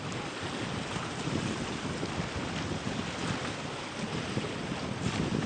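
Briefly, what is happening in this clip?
Wind buffeting the microphone over choppy inlet water, with waves washing: a steady, rough rumble with no distinct engine note.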